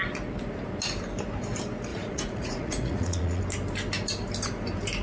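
Spoons and forks clicking lightly against plates and bowls as two people eat, a string of small scattered clicks with a sharper one about half a second in.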